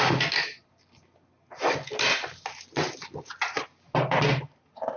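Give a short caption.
A cardboard hockey card box being slit and torn open, and the metal tin inside slid out, set down and its lid lifted off: irregular scraping, rustling and knocks with short pauses.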